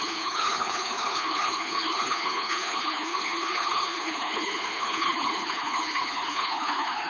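Small electric motor of a battery-powered ride-on toy running with a steady whir, its pitch wavering up and down slightly.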